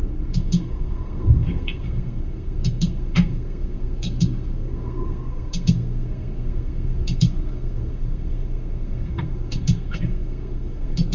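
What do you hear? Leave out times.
Computer mouse clicking.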